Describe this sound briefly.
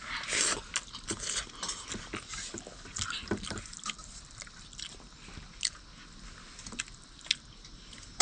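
Someone eating chicken curry and rice: irregular soft, wet chewing and squishing with scattered small clicks.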